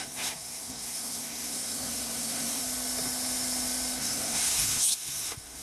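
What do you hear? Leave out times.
Cordless drill-driver driving screws through an aluminum pipe-flashing flange into a roof deck.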